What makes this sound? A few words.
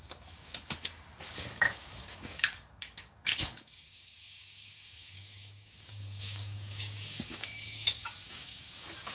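impact wrench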